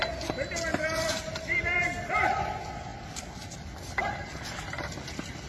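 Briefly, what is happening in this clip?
Men's voices calling out, with a few sharp knocks scattered through. No cannon shot.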